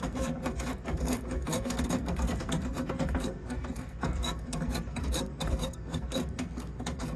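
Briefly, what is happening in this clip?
Hand tools and a cordless drill-driver working the mounting bolts to take out the failed Trane X13 blower motor.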